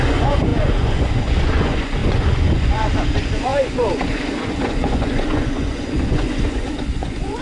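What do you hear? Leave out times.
Wind buffeting the camera microphone over the tyre rumble of a mountain bike riding down a dirt trail.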